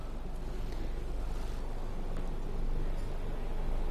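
Steady low rumble of background noise, strongest in the deep bass, with no distinct event in it.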